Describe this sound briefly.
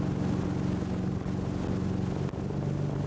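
Motorboat engine running steadily at towing speed, with wind buffeting the microphone.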